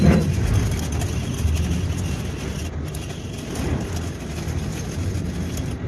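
Steady low rumble of background road traffic, with a brief faint sound about half a second in.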